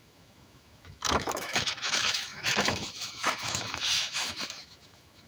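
Paper pages of a hand-drawn picture book being turned and handled: a rustling of paper starting about a second in and lasting about three and a half seconds, with a few sharp crackles, the loudest about two and a half seconds in.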